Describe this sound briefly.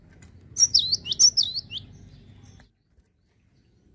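Cinereous tit (gelatik batu) singing.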